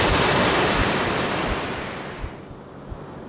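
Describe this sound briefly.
Ocean surf washing over a rocky shore, a steady rush with wind buffeting the microphone in low thumps.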